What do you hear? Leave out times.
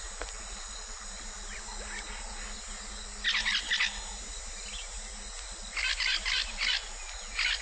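Steady high-pitched insect drone, with a handful of short, harsh animal calls.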